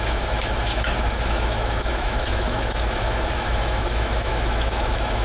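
Apple fritter batter deep-frying in hot oil in a stainless pan: a steady sizzle with a few small pops.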